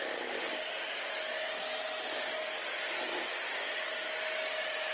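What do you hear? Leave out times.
Red upright stick vacuum cleaner running, a steady high whine over the rush of air.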